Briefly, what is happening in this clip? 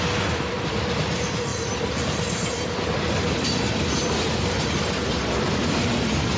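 Cars of a mixed freight train rolling past: a steady rumble of steel wheels on rail with a run of clicks over the rail joints and a steady whine over it.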